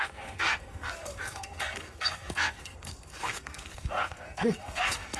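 A dog sniffing and panting in short, irregular breaths, about two a second. One short bark about four and a half seconds in is the loudest sound.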